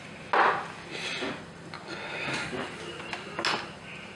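Small objects handled on a tabletop: a sharp knock about half a second in as something is set down, soft rustling and shuffling, and another sharp click near the end.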